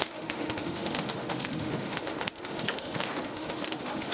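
Stir-frying in a wok over a charcoal stove: steady sizzling, with a metal spatula clanking and scraping against the wok.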